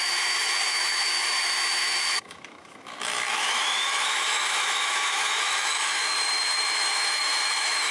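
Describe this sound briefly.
Corded electric drill running steadily, spinning a thin metal rod in its chuck as a makeshift lathe while a hand-held file scrapes against the turning rod.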